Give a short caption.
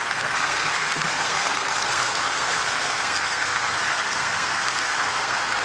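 Model freight train cars rolling past close by, a steady even noise of metal wheels running on the track.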